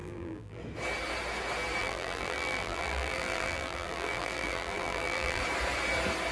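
Steady background hiss with a faint high, even whine, starting suddenly about a second in: the room noise of a home phone recording.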